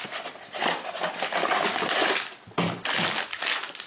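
Cardboard blind box being torn open by hand: rough tearing, crumpling and scraping of the card flaps, with short knocks and ticks as the box is handled.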